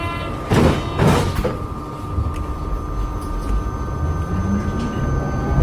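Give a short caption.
Adtranz GT6N low-floor tram at a stop. Its traction motor whine falls away as it brakes, and a run of door warning beeps sounds. Two loud thumps follow as the doors shut.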